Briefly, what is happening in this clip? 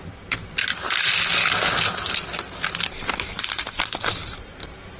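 Close-up handling of plastic pet-treat packaging: crinkling foil pouches, and small dry freeze-dried treats clicking and tapping into a plastic storage box as they are placed with tongs.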